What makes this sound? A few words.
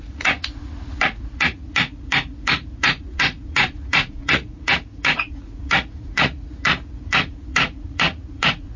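hammer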